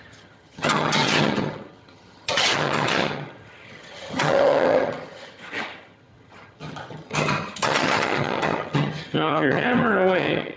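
Steel checker plate being handled and worked against angle iron: three bursts of metal scraping and rattling about a second each, then a quick run of clanks. A man's voice comes in near the end.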